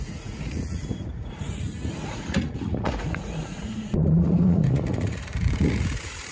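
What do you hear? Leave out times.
Trials bikes hopping and rolling on concrete: scattered sharp knocks from tyre landings over a steady hiss.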